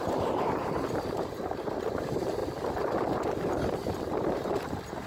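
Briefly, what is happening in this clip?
Riding noise of an electric bike on a road: a steady, rushing noise that rises and falls, with frequent small knocks and rattles from the bike over the road surface.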